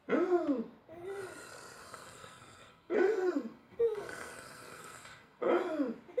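Baby girl laughing in three bursts a little under three seconds apart, each a squeal that rises and falls in pitch with a shorter one after it, as she is lifted up and down in play.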